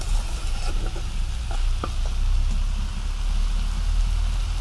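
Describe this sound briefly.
Kochur loti (taro stolons) and prawns sizzling in a hot karai (wok) while a spatula stirs them, with a few sharp taps of the spatula against the pan, three of them standing out.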